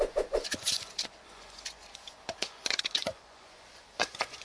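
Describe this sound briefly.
A hatchet splitting firewood into thin sticks: sharp chopping strikes at irregular intervals, some in quick runs of several blows.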